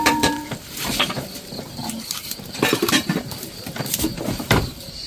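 About a dozen irregular knocks and clatters, with a faint steady high-pitched tone behind them.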